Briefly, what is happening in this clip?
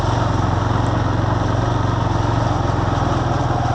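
ATV engine running steadily as the quad rides along a dirt trail.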